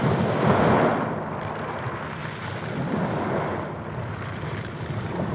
Medveja, Medveja, waves@beach
waves washing the beach in Winter time.